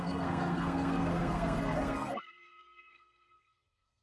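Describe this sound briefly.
Many emergency sirens wailing over one another, layered with steady alarm tones, loud and dense.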